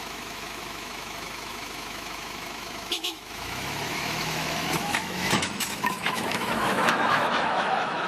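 Box truck's engine revving as it pulls away, then an upright piano falling out of the back and smashing onto the road: a run of loud wooden cracks and clattering impacts over a couple of seconds, with rattling debris after.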